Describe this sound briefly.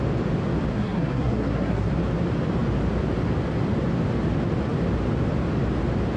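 Steady low rumble and hiss of an underground railway platform.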